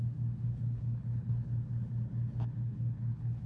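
Steady low hum with a fast, even pulse, and a single light click near the end.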